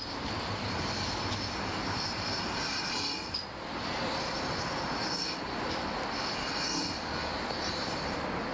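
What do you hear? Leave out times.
GWR 4500 class 2-6-2 tank locomotive giving off a steady hiss of steam as it eases onto its coaches and stands.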